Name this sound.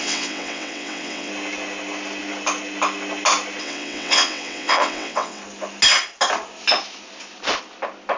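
washing machine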